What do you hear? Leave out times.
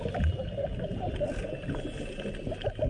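Underwater sound picked up by a camera beneath the sea: a dense crackling hiss with a low rumble and many short, small blips.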